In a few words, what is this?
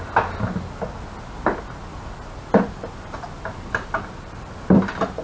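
plastic bucket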